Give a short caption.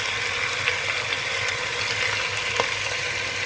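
Raw spiced mutton and sliced onions sizzling as they land in a hot pressure cooker greased with smoking ghee.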